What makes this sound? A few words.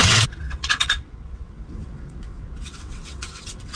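starter motor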